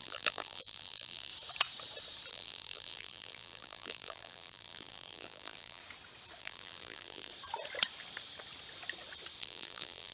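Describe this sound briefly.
Wet hands rubbing and pressing a herb marinade into a whole raw chicken: small squishes and taps.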